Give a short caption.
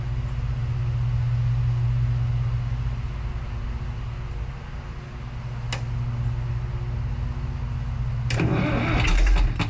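An engine running steadily at a low, even pitch.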